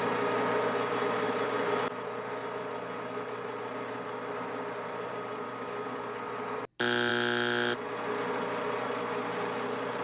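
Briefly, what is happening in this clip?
Metal lathe running under power with the lead screw engaged for a scratch pass of single-point threading on an aluminium plug.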